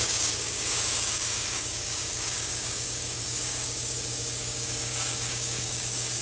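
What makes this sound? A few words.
welder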